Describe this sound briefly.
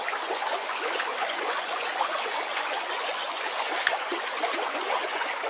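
Mountain stream rushing over rocks in small white-water rapids: a steady, even rush of water with many small splashes in it.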